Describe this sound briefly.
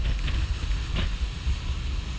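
Strong wind buffeting the microphone on a moving boat's open deck, over the rush of spray and water along the hull.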